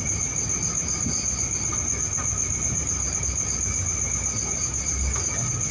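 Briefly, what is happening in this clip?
Crickets chirping at night: a faint, continuous high trill.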